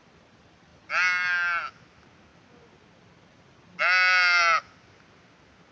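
Sheep bleating twice: two wavering calls, each just under a second long and about three seconds apart, the second louder.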